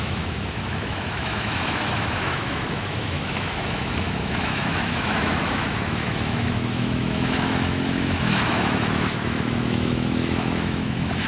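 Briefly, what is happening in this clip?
Fast ferry Batam Fast 12 (Asean Raider 1) running at speed: a steady low engine drone whose tone swells and bends as the ferry passes, mixed with wind gusting on the microphone and the wash of waves.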